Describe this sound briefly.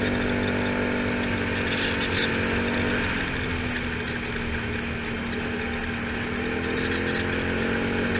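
Can-Am Outlander 1000 XT-P ATV's V-twin engine running under way.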